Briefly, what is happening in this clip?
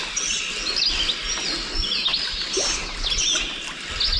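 Birds chirping and calling, many short high chirps in quick succession.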